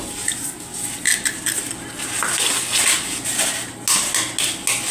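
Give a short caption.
Eggs being cracked open with a metal spoon over a ceramic bowl: a run of sharp, irregular clicks and taps of spoon on shell and bowl.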